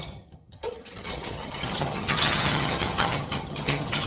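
Garage door hauled open by hand: after a brief quiet moment it rattles and clatters up its metal tracks for a few seconds.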